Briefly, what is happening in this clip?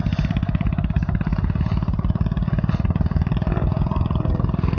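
Motorcycle engine running steadily while riding, a dense low rumble mixed with wind noise on the microphone.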